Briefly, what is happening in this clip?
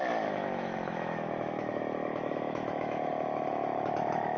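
Two-stroke chainsaw cutting a coconut palm trunk.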